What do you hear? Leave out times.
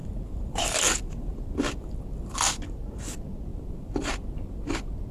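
Close-up eating sounds: a person biting and chewing crisp food, with sharp crunches coming irregularly.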